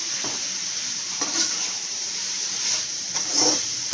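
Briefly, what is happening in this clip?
Grated carrot and prawns sizzling steadily in oil in a steel pan.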